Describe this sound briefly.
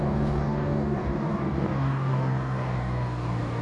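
Porsche 911 (996) Carrera 4's flat-six engine idling steadily through its original exhaust with the catalytic converters removed.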